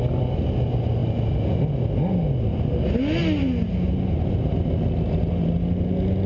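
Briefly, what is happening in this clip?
Motorcycle engine heard from aboard the moving bike, accelerating through the gears: its pitch climbs, drops back at each gear change and climbs again, over a steady rush of wind noise.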